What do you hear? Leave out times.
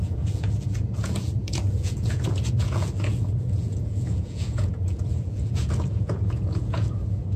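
A bucket-moulded cake of dry red dirt being crumbled and squeezed by hand into a basin of water: irregular drips, small splashes and wet squishing, with sharp crumbly ticks as pieces break off.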